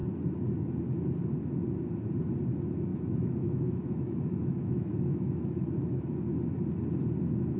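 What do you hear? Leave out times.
Steady cabin noise of a Boeing 737-800 in flight, heard from inside the cabin: the CFM56-7B turbofans and rushing airflow make a constant deep rumble with a faint hiss above it.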